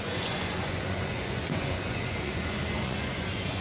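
Magnetic darts hitting a roll-up magnetic dartboard: a faint click about half a second in, then a louder thud of a dart landing near the middle, over a steady background hiss.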